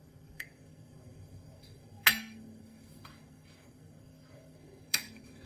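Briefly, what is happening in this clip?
Metal ladle stirring broth in a metal kadai, scraping and clinking against the pan, with three sharp clanks spaced through it. A faint steady hum runs underneath.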